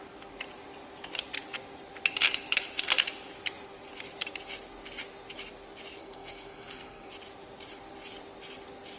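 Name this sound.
timing chain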